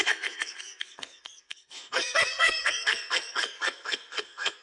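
High-pitched human laughter: a rapid run of short giggling bursts, about five a second, with a brief lull partway through.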